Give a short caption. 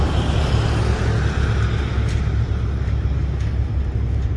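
Steady outdoor background noise.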